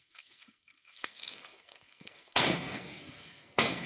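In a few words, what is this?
gunshot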